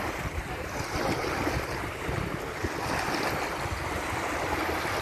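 Small waves washing in and out on a sandy beach, a steady wash of surf, with wind rumbling on the phone's microphone.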